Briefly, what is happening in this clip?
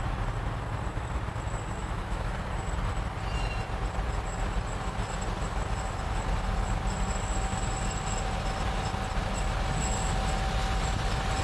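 Two-section 2M62 diesel locomotive running light, its two-stroke diesel engines rumbling as it approaches and draws level, growing steadily louder.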